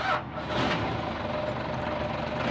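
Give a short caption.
Toyota 4-ton diesel forklift being started.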